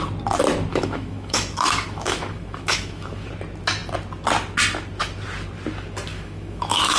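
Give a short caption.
A person chewing and crunching a mouthful of mixed-seafood papaya salad close to the microphone: irregular crisp crunches and wet mouth sounds.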